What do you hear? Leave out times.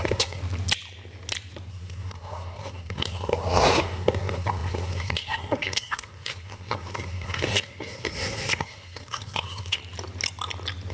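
Close-miked eating sounds of a person chewing handfuls of rice and side dishes eaten by hand. Many wet mouth clicks and smacks come through, with occasional crunches.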